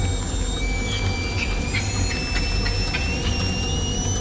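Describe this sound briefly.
Stovetop kettle whistling on a gas flame as it comes to the boil: one shrill, steady whistle that creeps up in pitch.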